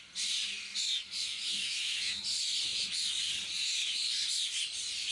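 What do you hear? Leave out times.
A flock of common starlings, many of them juveniles, calling and chattering in dense, overlapping calls.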